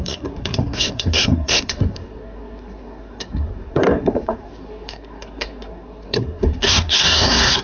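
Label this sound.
power drill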